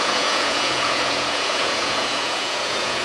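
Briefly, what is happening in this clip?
Electric hand mixer running at a steady speed, its beaters whisking whole eggs in a plastic bowl to beat them up for a sponge cake batter.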